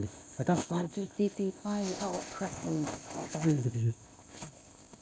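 A person talking in short, broken phrases, with a quieter pause a little after the middle.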